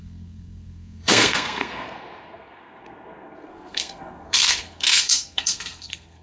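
A single 12 gauge slug shot from a Mossberg 500 pump shotgun: one sharp report about a second in, its echo dying away over about a second and a half. A few seconds later comes a quick run of sharp clacks.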